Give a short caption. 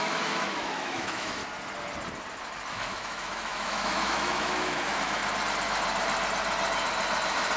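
Rapid impact compactor on a wheel loader pounding the ground.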